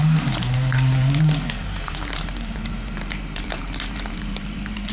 Adomynė, Lithuania, abandoned school
Abandoned school building. Waterdrops from the roof and chainsaw on the other side of the street
Panevėžio apskritis, Lietuva, 26 February 2022, 14:10